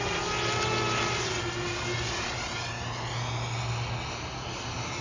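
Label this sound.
quadcopter drone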